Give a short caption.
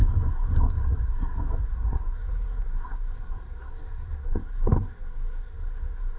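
Heavy low rumble and rustling from a body-worn camera's microphone as the wearer walks, with scattered knocks.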